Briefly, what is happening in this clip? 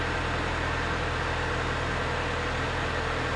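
Backhoe loader's diesel engine running steadily at idle. Its low note shifts slightly a few times as the operator works the machine.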